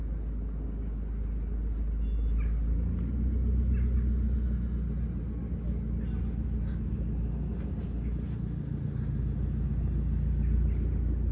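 Low outdoor rumble of wind buffeting the microphone, swelling and dipping, with a few faint short high sounds.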